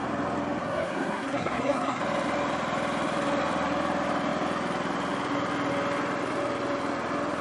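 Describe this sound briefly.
Small petrol engine of a walk-behind artificial grass brush machine running steadily at working speed, with a constant engine drone.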